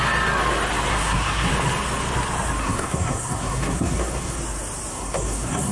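Mitsubishi L300 Delica 4WD van engine running as the van crawls slowly past and away up a rough track, its sound fading. Scattered small clicks and crunches come in the second half.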